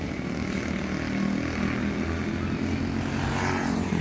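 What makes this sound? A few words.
race car engine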